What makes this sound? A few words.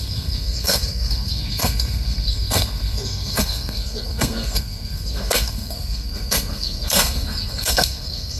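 chopping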